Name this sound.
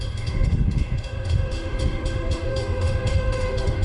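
train horn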